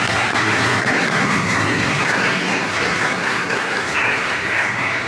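Small congregation applauding, the clapping gradually thinning and getting quieter toward the end.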